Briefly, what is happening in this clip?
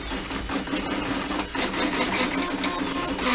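3D printer stepper motors making a faint, steady whine through a run of short jog moves, with frequent small clicks over it.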